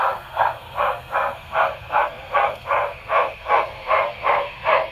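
Sound-equipped (DCC) model of a Union Pacific 4-8-4 FEF-3 steam locomotive playing steam exhaust chuffs through its small onboard speaker, a steady beat of about two and a half chuffs a second as it runs.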